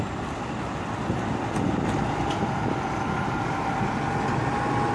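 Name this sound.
tractor engine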